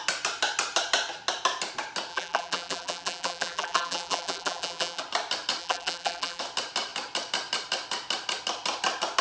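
Two raw eggs being whisked with a fork in a china bowl, the metal tines clicking against the bowl in a fast, even rhythm of about six or seven strokes a second.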